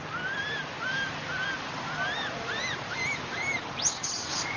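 Baby long-tailed macaque crying in distress: a run of short, high squeals, each rising and falling, about two a second, then a loud harsh scream about four seconds in.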